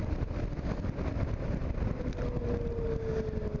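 Kawasaki KLR 650 single-cylinder engine running at road speed, mixed with wind and road noise. A faint whine slowly drops in pitch through the middle.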